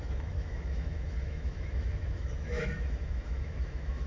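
Low, steady rumble of a freight train standing in a rail yard, with one brief faint sound a little under three seconds in.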